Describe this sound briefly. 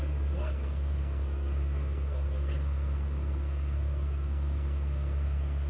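A car driving at steady speed: a constant low engine and road drone with no marked revving.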